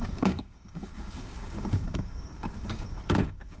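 Plastic retaining clips of a rear hatch's interior trim panel snapping loose as the panel is pulled off by hand: two sharp snaps, one about half a second in and one near the end, with faint rubbing of the plastic between.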